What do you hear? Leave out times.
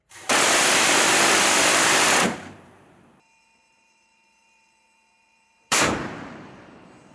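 A 25 mm machine gun firing: three single shots.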